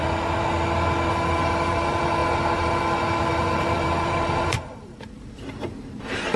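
The 1993 Hymer S660's extractor fan motor humming steadily, being tested after its stuck vent was cleaned and lubricated. A sharp switch click about four and a half seconds in cuts it off, followed by a few faint clicks of the control panel switches.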